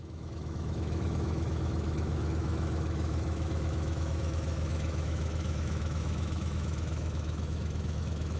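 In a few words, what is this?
boat engine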